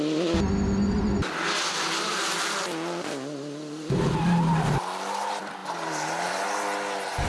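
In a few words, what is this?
car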